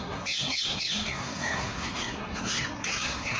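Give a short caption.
A group of rose-ringed parakeets calling.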